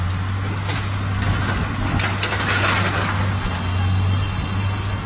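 Forklift's diesel engine running with a steady low hum, with a few faint clatters between about one and three seconds in.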